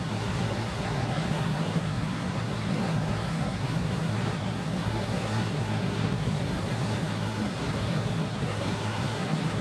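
Cessna 172's piston engine and propeller running steadily on the landing approach, heard inside the cabin as a steady low drone under a rush of wind noise.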